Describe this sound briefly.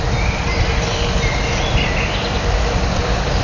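Wind rumbling on the camera's microphone.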